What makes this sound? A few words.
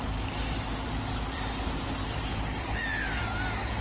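duck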